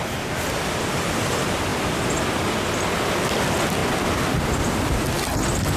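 Steady rushing of wind that grows slowly louder, with low wind buffeting on the microphone near the end.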